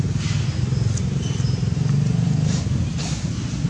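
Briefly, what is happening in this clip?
A steady low drone of a running motor, with a few faint short high squeaks and clicks over it.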